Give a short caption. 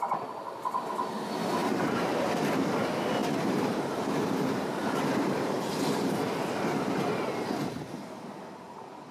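An SBB ETR 610 tilting electric multiple unit passes through the station at speed.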